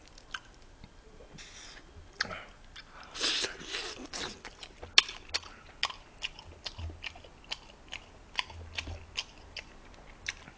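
Close-miked biting and chewing of spicy sauced fried chicken, with many sharp crackling clicks. The crunching is densest about three and a half seconds in.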